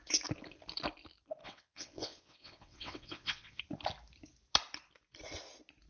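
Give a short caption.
Close-miked slurping and chewing of thick udon noodles in a creamy spicy sauce: an irregular string of short, wet mouth sounds.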